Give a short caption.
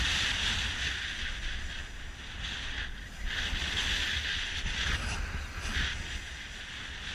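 Skis hissing and scraping over groomed snow, with wind buffeting the microphone of a camera worn by a skier heading downhill.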